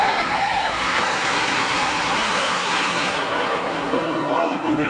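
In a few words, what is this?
children shouting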